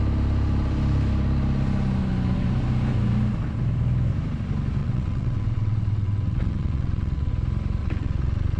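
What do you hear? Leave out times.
Motorcycle engine running steadily under way.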